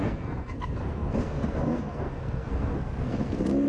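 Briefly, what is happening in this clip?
Dirt bike engine revving up and down again and again as the rider throttles along a trail.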